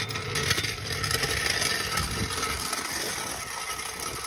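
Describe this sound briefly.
Steel-wheeled floor jack pushed by its handle across rough concrete.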